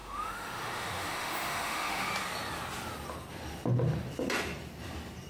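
Heat gun's blower motor whirring, its pitch climbing as it spins up and then sinking as it runs down. Two sharp knocks follow about three and a half and four and a half seconds in as the gun and its metal nozzle are handled.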